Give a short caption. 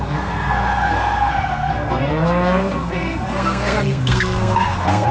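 Race car engine revving, its pitch rising and falling several times, with tyre squeal.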